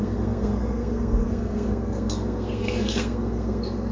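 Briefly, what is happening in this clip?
Fork and spoon clinking now and then against a ceramic bowl, with soft eating sounds as noodle soup is spooned up and eaten, over a steady low hum.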